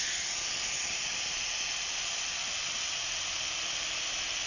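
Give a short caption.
A powered abrasive tool working the steel blade of a pair of Heinisch #12 tailor's shears, resurfacing it to take out pits and discoloration. It starts a moment in with a steady hiss over a faint low hum.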